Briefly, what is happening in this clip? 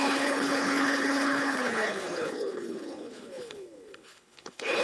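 Cordless handheld vacuum cleaner running with a steady motor whine.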